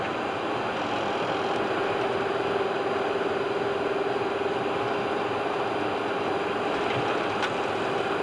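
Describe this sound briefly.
Airbus A330-300 flight-deck noise through touchdown and landing roll.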